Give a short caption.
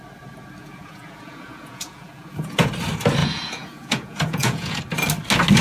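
Clicks, knocks and rustling from handling a reptile enclosure of glass and mesh screen. A faint steady hum comes first.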